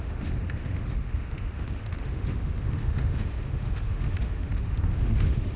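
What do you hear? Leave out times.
Car driving on a snowy road: a steady low rumble of road and engine noise, with many short, sharp ticks scattered irregularly over it.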